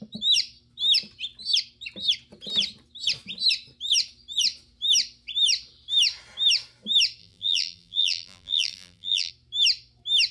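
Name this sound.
chick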